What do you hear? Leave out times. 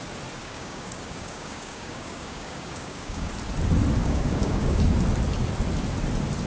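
Steady rain with rolling thunder.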